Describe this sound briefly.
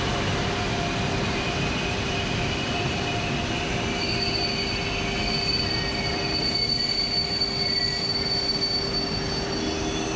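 PKP Intercity passenger train pulling into a station platform: a steady rumble of coaches rolling past.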